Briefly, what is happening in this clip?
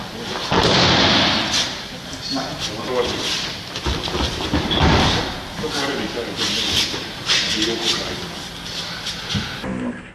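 Judo throws landing on tatami mats.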